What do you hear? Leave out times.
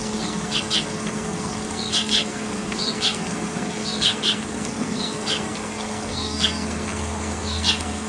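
Small birds chirping in short, scattered calls over a steady low hum.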